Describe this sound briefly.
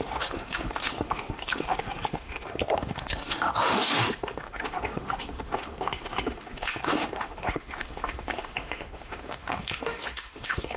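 A person eating sauce-coated food close to the microphone: wet slurping, sucking and chewing with lip smacks.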